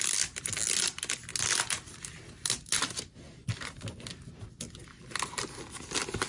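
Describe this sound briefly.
Clear plastic wrapping being torn and peeled off a glossy printed booklet.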